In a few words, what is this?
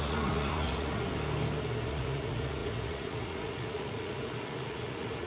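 boat engine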